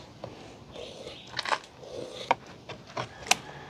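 Knife cutting into a whole fish on a plastic cutting board: a scatter of crisp crunches and sharp clicks as the blade goes through skin and scales, the sharpest about two and a half and three and a half seconds in.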